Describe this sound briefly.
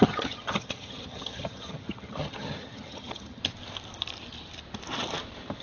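Hand work on a clay mud oven under construction.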